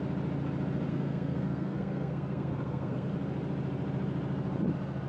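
Semi truck's diesel engine running steadily while under way, heard from inside the cab with road noise. A brief louder thump comes about five seconds in.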